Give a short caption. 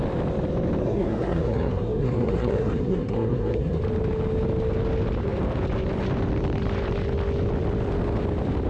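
Motorcycle engine running steadily on the move.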